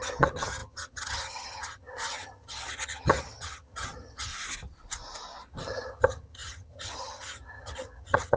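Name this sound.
rag wiping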